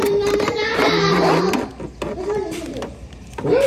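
A child's voice making drawn-out wordless vocal sounds for about the first two seconds, then quieter, with short clicks and taps as plastic wrestling figures are handled in a toy ring.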